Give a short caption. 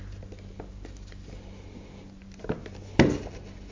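Clear plastic display case of a model freight car being handled and worked open, giving a few sharp plastic clicks and knocks.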